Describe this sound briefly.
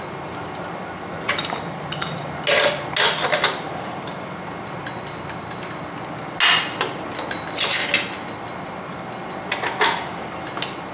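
Metal hand tools clinking, tapping and scraping against metal, in irregular clusters of sharp clicks, while working at a stuck screw on an HPI Baja 5B RC car.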